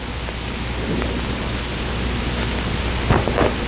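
Steady hiss and low hum of an old film soundtrack, with a few faint clicks a little past three seconds in.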